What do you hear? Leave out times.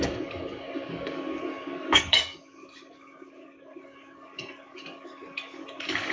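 A metal fork clanking and scraping in a stainless steel pot of crablets, the crab shells clattering against each other and the pot in irregular knocks.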